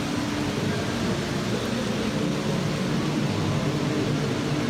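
Steady ambient noise of a large indoor atrium: an even, unbroken hiss with a faint murmur of voices underneath.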